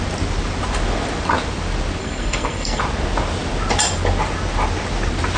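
German Shepherd–Chow Chow mix dog eating raw meat from a glass bowl: irregular clicks and ticks of chewing, the sharpest about one and a half seconds in and again about four seconds in.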